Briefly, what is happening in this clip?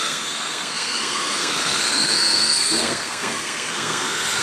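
Several 21.5-turn brushless electric RC late model race cars lapping a dirt oval.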